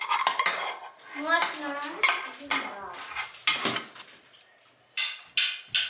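Metal spoon scraping semolina porridge out of a saucepan and clinking against its rim and the ceramic bowls, a quick run of scrapes and knocks. Near the end it turns into a string of short, evenly spaced clinks.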